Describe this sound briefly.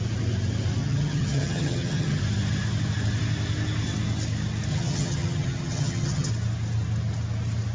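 A steady low drone of a running motor throughout, with a few faint high-pitched sounds and ticks over it.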